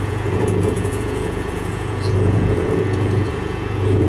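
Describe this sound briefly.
Small benchtop metal lathe running, its motor humming steadily while a hand-held tool cuts a meerschaum pipe bowl turning in the chuck.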